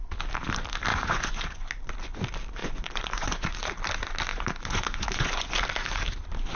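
Gift wrapping crinkling and tearing as a small package is unwrapped by hand: a steady, irregular run of rustles and crackles.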